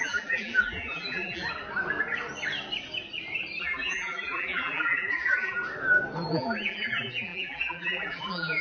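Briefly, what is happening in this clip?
Dense chorus of caged white-rumped shamas (murai batu) singing at once, fast varied phrases and harsh calls overlapping without pause.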